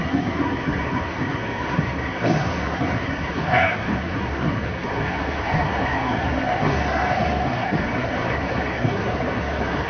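Parade vehicles passing with a steady engine rumble. A short horn toot comes about three and a half seconds in, and a long tone slowly falls in pitch through the second half.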